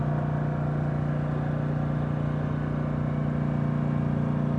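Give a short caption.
A steady low mechanical hum at one constant pitch, running without change.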